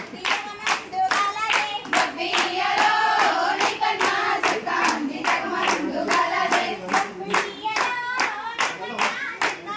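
Group of women singing together while clapping their hands in a steady beat, about three claps a second.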